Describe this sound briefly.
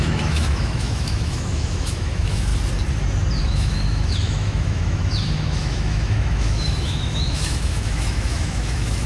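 Outdoor ambience.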